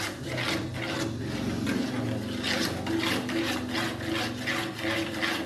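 Metal spoon scraping round the bottom of a small aluminium saucepan in quick, even strokes, about three a second, stirring melted white chocolate and cooking oil so the last lumps dissolve.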